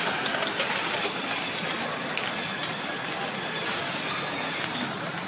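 Steady high-pitched insect drone, such as cicadas, over a constant background hiss, with a few faint clicks in the first half-second.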